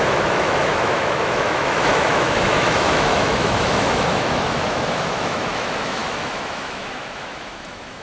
Beigan Township, Taiwan - sound of the waves
Sound of the waves
Zoom H6 +Rode NT4
13 October 2014, 17:46